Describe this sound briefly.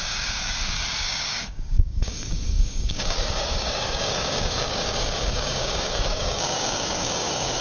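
Homemade steam motorcycle: the steam engine running.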